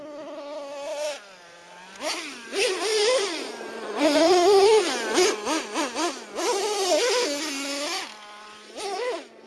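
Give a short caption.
Traxxas T-Maxx nitro RC truck's modified 3.3 engine with a drilled-out resonator pipe, a high buzz revving up and down in repeated bursts as the truck is driven, rising and falling in loudness as it moves about.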